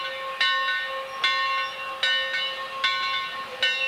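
Steam locomotive bell ringing steadily, struck about once every 0.8 seconds, each stroke ringing on into the next, over a faint hiss of steam.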